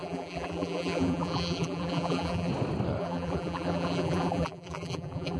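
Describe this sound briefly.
Wind buffeting a phone's microphone aboard a fishing boat at sea, over a steady low rumble and the wash of water along the hull.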